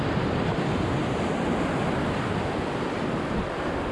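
Whitewater rapids rushing around a raft: a loud, steady wash of churning river water.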